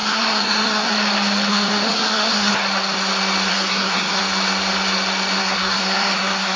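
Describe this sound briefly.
Countertop blender motor running steadily at speed, grinding bird's-eye chilies, shallots, garlic and candlenuts with a little water into a smooth spice paste.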